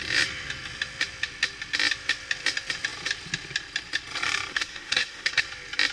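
Dirt bike engine idling, with a rattle and sharp regular ticks about four a second.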